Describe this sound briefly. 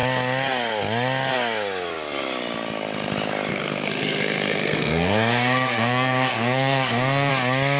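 Two-stroke chainsaw at high revs ripping lengthwise through a log, its engine note wavering up and down with the load of the cut.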